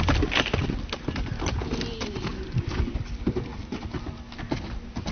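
Horse's hoofbeats thudding irregularly on loose dirt as it runs past close by, loudest about the start.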